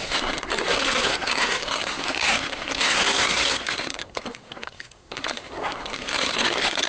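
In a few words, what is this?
paper packing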